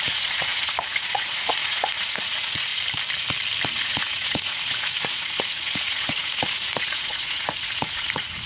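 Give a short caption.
Wooden pestle pounding in a wooden mortar, crushing chilli and garlic.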